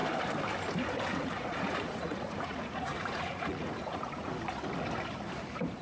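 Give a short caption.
Kayak paddling on calm water: paddle blades dipping and dripping, with water lapping and a few light clicks.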